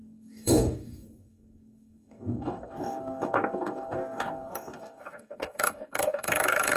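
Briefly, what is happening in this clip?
Small ball-peen hammer tapping a steel punch against the screw clamp's handle fitting.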